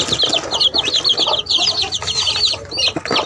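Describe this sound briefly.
A brood of young chicks peeping without pause, many high, short calls overlapping.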